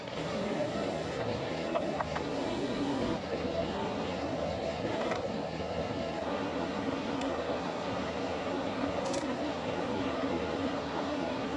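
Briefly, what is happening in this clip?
Kubota mini excavator's diesel engine running steadily, its tone shifting at a few points, with a few light clicks over it.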